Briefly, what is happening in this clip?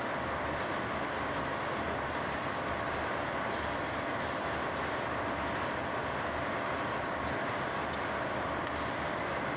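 Wire-drawing machinery running: a loud, steady industrial noise with a constant whine that does not change.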